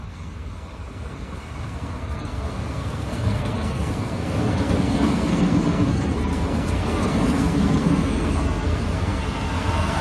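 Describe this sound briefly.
Renfe class 446 electric multiple unit passing at close range.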